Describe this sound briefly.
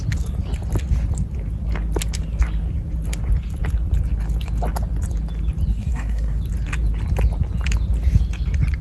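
Cats crunching dry kibble mixed with wet food from a bowl: many small irregular chewing crunches.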